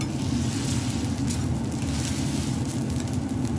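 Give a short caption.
Fried rice sizzling on a flat steel teppanyaki griddle over a steady low rumble.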